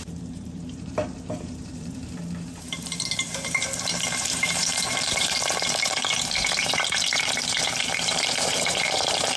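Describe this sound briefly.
Food sizzling and crackling in a hot frying pan.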